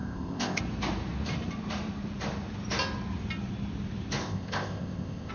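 Thin roti dough being slapped, pressed and stretched by hand on an oiled steel counter: a run of sharp slaps and taps, about nine of them over four seconds. Under it runs a steady rumble of street traffic and engine hum.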